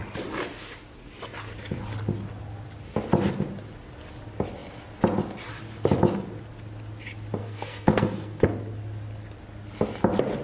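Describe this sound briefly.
A spoon scraping and knocking against a plastic mixing bowl while stirring oil and water into flour to make a dough: a quick, irregular run of clicks and scrapes.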